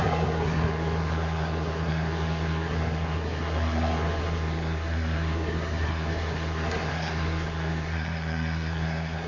Rue de Laeken, Brussel, Belgium - Deconstruction site and bells
Chantier, cloches à midi.
Tech Note : Sony PCM-D100 wide position from a window at the 2nd floor.